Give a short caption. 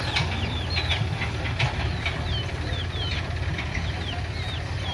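Chicks peeping over and over in short, high, falling cheeps while the flock feeds.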